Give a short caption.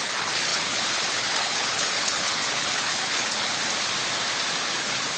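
Heavy rain pouring onto a flooded courtyard, drops spattering on standing water in a steady, even hiss.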